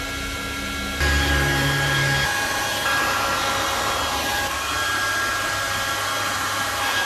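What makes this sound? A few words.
hair dryer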